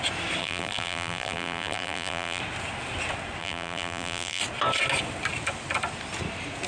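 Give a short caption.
Scattered light clicks and taps of hands handling a fiber cable and its small plastic fittings.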